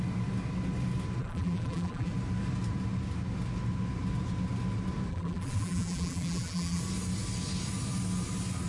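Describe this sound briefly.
Stadler FLIRT electric multiple unit on the move, heard in the driver's cab: a steady rumble of wheels on track with electric traction whine rising in pitch as the train gathers speed.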